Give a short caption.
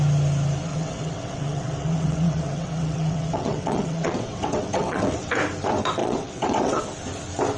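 A metal spoon stirring and scraping through a dal-and-vegetable mix inside an aluminium pressure cooker, with irregular clinks and scrapes against the pot.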